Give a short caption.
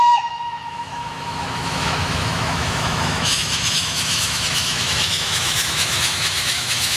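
Steam locomotive whistle: a blast, a short break.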